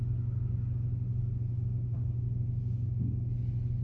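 A steady low hum that holds one pitch without change, with nothing else happening.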